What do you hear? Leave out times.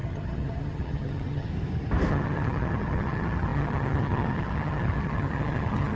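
Road traffic with city buses: a steady low engine rumble of buses and passing cars.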